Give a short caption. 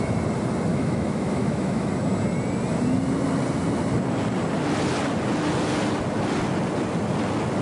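Electric motor and propeller of a ParkZone Spitfire radio-control model plane in flight, heard from its onboard camera with heavy wind rush over the microphone.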